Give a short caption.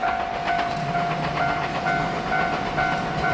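Level crossing warning bell dinging rapidly while the 285 series Sunrise Izumo sleeper electric train approaches and passes close by.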